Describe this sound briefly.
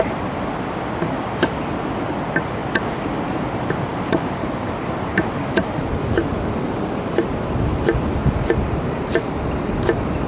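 Knife chopping garlic and green herbs on a wooden cutting board.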